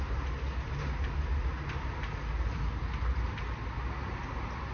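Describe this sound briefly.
WashTec SoftCare² rollover car wash gantry at work.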